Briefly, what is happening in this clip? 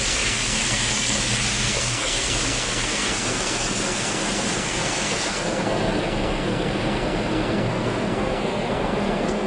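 Water sloshing and splashing around an action camera held at the waterline, over the steady hum of a boat motor.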